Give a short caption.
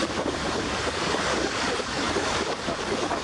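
Steady rushing of Niagara's American Falls pouring onto the rocks at its base and churning the river below, with gusts of wind buffeting the microphone.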